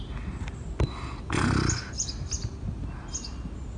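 Small birds chirping faintly in short bursts, with a single sharp click about a second in and a brief rustle about half a second later.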